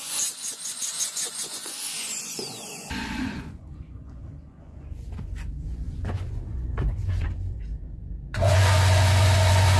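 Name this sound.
grinder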